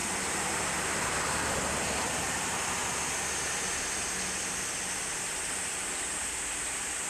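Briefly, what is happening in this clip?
Water pouring steadily over low stepped weirs in a small river: a continuous rush of falling water.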